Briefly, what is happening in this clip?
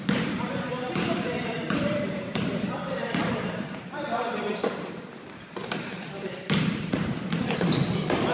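A basketball being dribbled and bounced on a hardwood gym floor during a game, a series of sharp knocks.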